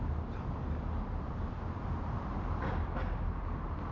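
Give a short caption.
Steady rumble of vehicle noise, strongest in the low end.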